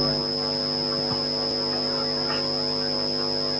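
Steady electrical mains hum with a faint high steady whine over it, and nothing else heard.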